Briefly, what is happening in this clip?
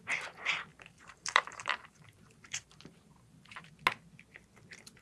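A cat chewing dry cat food: irregular crunches coming in short runs with brief pauses between.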